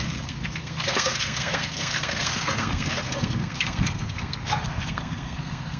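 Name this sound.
fish splashing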